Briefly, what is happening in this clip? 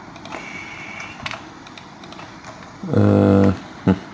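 Sparse, faint clicks of a computer keyboard and mouse.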